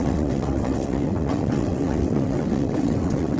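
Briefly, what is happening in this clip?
Passenger train carriage running along the track, heard from an open window: a steady rumble of wheels on the rails with clickety-clack.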